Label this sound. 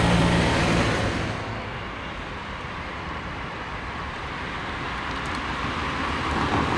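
car engine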